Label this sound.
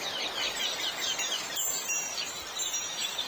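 chimes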